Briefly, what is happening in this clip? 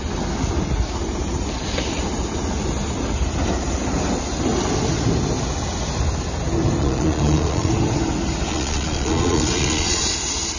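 High-pressure spray gun jetting water onto a steel tractor trolley: a steady hiss of spray over a constant engine-driven pump drone, with a couple of brief knocks.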